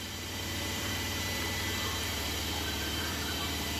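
Steady low hum with an even hiss of background machine noise, unchanging throughout.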